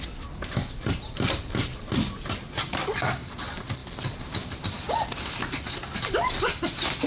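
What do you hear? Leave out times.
Irregular chopping, a blade striking a wooden board stroke after stroke, with chickens calling in the background.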